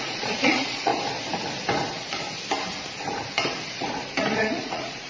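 Wooden spoon stirring a frying pan of simmering butter sauce with cherry tomatoes, the spoon scraping and tapping against the pan about once a second over a steady sizzle.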